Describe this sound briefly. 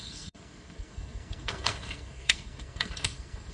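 Bamboo poles being handled, with irregular hollow knocks and clacks as the poles strike one another.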